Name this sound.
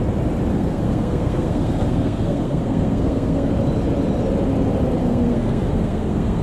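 car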